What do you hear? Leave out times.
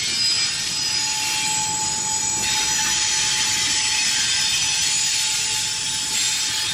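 Double-stack intermodal freight cars rolling through a sharp curve. The wheels keep up a steady rumble on the rail, with high, steady flange squeal that comes and goes.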